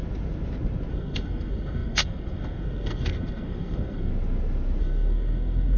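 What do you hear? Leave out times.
Car interior noise while driving on a snowy road.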